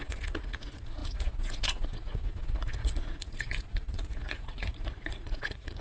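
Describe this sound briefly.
Someone chewing and biting sweet-spicy braised chicken feet close to the microphone: a steady run of wet clicks and smacks over a low rumble.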